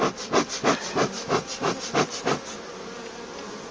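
Bee smoker's bellows pumped in quick puffs, about five a second, stopping a little before three seconds in. Under them is the steady hum of honeybees on the open hive frames.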